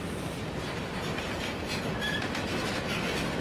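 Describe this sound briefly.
Empty covered hopper cars of a freight train rolling past, steel wheels running on the rails with scattered clicks and two brief high-pitched squeaks.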